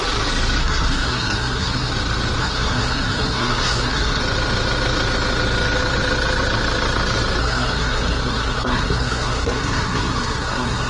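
A car engine starting with a short rattle, then idling with a steady low hum.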